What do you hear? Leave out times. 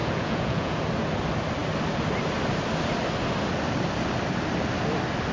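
Steady rush of heavy ocean surf breaking, mixed with wind noise on the microphone.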